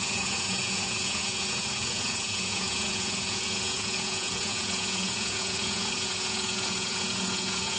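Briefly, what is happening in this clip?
Bench drill press running steadily, its hollow core bit grinding a hole into a glass bottle.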